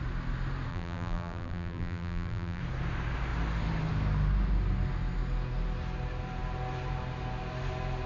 lippstadt, cappelstraße, at traffic sign
a blind woman at a traffic sign, waiting then crossing the street while talking about her disease
soundmap nrw - social ambiences and topographic field recordings
Lippstadt, Germany